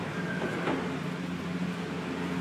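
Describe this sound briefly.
Detachable chairlift terminal machinery running, its rows of rubber conveyor tires spinning. A steady hum with several constant tones and a few faint clicks.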